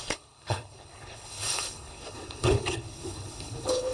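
Small Cubic Mini wood stove's metal door being opened: sharp clicks near the start, a heavy clunk a little past halfway, then a short squeak near the end.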